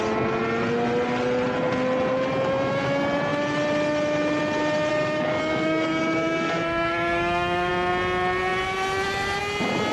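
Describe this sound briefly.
Suzuki GSX-R1000 inline-four engine pulling hard under acceleration.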